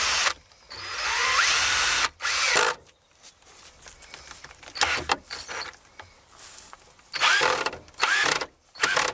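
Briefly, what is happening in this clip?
Power drill driving a screw into wood.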